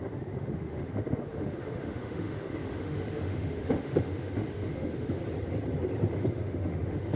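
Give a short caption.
Broad-gauge express train running at speed, heard from on board: a steady rumble of wheels on the track with occasional clacks over rail joints.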